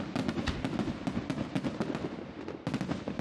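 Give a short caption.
Fireworks display: a quick run of small pops as comets rise.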